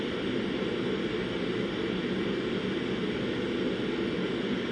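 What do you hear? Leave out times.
Steady, unchanging background hiss and hum of room ventilation and equipment noise. No distinct motor sound starts or stops.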